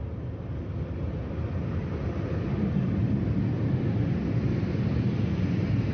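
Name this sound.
freight train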